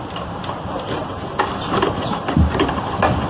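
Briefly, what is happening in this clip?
Kittens playing.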